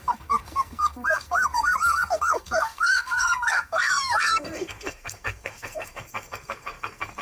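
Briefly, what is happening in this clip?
Dutch Shepherd puppies whining, yelping and growling at play, many short rising-and-falling cries in quick succession.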